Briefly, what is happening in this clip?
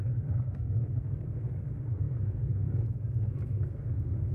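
Car driving along a gravel road, heard from inside the cabin: a steady low rumble of tyres and engine, with occasional faint clicks.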